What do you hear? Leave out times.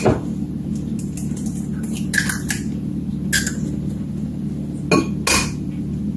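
Eggs being cracked against a bowl: a string of sharp taps and clinks of shell and dish, spaced irregularly, over a steady low hum.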